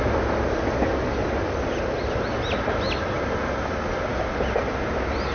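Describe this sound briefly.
A Jōmō Electric Railway train rumbling away into the distance.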